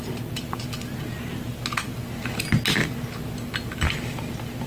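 Light, scattered clicks and taps of small metal parts as a trigger pin is pushed by hand through an AR-15 lower receiver and trigger, the loudest click just before three seconds in.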